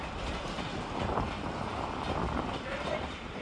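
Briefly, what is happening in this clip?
A train moving along the track: steady running noise with occasional clicks from the wheels on the rails.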